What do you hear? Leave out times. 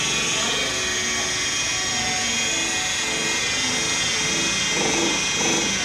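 DeWalt rotary polisher with a wool buffing pad running steadily against a truck's plastic headlight lens, its motor giving a steady high whine.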